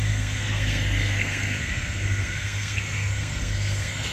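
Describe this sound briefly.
A steady low rumble, with faint, high bird chirps over it.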